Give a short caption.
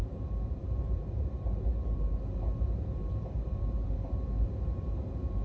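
Siemens Vectron electric locomotive running along the track, heard from the driver's cab: a steady low rumble of wheels and running gear with a faint steady whine.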